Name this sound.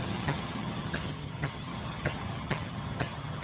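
basketball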